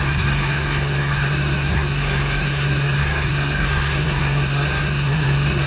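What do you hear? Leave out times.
A small boat's motor running at a constant speed: a steady drone that holds one pitch throughout.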